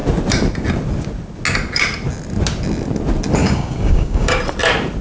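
Light metal clinks and taps of a half-inch end mill being fitted into a milling machine's spindle: a handful of separate clicks, the sharpest about two seconds in.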